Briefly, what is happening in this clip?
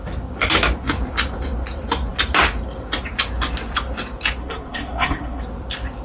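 Close-up eating sounds from a bowl of ramen: chewing and mouth clicks with chopsticks tapping the ceramic bowl, two of the clicks louder.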